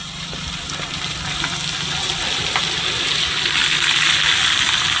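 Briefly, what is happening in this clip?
Small hatchback car driving away on a wet road.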